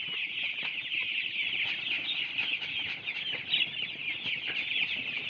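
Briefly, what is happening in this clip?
A large flock of young chicks peeping nonstop: many short, high, falling peeps overlapping into a dense, steady chorus.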